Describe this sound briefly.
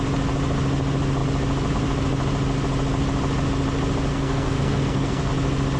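Helicopter in flight, its engine and rotors running steadily: a constant low hum over a noisy rush, unchanging in pitch and level.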